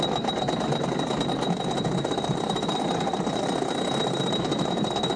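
Wooden roller coaster train being hauled up the chain lift hill: a steady mechanical rattle of the lift chain with rapid fine clicking, under a thin steady high whine.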